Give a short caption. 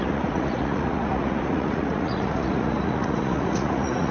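Steady outdoor city din, mostly a low rumble of road traffic, holding even throughout with no single event standing out.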